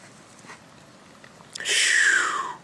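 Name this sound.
breath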